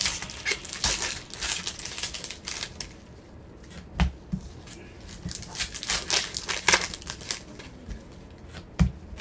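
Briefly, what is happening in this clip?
Trading-card pack wrappers being torn open and crinkled by gloved hands, in bursts of rustling and tearing. A few sharp knocks come as cards or packs are set down on the table.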